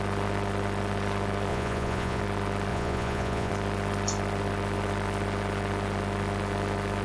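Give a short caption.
Steady electrical mains hum.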